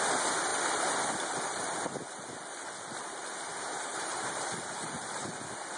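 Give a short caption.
Mountain brook rushing and splashing over boulders in a small cascade of white water, a steady roar.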